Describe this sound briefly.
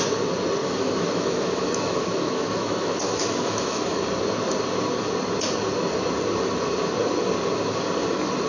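Soup boiling hard in a pot, a steady bubbling.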